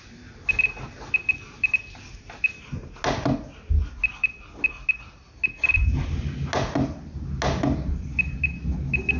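RadioMaster TX16S transmitter giving short, high beeps in irregular quick runs as its scroll wheel steps through characters while the model name is edited, with a few sharper clicks from pressing the wheel and handling the radio.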